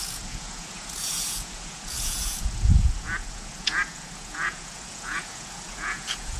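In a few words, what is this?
fishing rod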